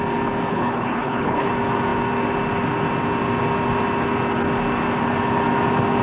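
Steady whine and rumble of the KC-135's jet engines idling on the ground, with several held tones over an even roar that swells slightly, heard through an open hatch. A sharp click right at the start.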